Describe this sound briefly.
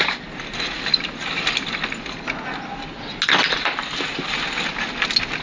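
Chunks of broken concrete and ceramic tile clinking and clattering as they are pulled by hand from a broken-open tomb niche. It comes in irregular sharp clinks and knocks, a dozen or more, spread through the whole stretch.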